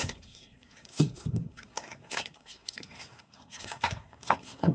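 A ring binder with clear plastic zipper envelopes being set down and handled on a tabletop: a string of short clicks, taps and plastic rustles.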